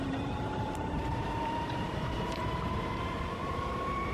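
Red S-Bahn electric multiple unit running on the line, its traction motors giving a whine that rises slowly and steadily in pitch as the train gathers speed, over a low rumble.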